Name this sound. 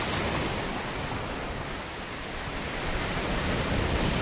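rushing noise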